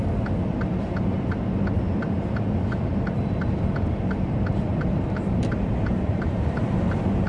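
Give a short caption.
Steady truck engine and road drone heard inside the cab, with the hazard-light flasher ticking at an even beat, the four-ways left on for the long downhill grade.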